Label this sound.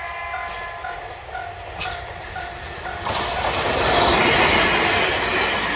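train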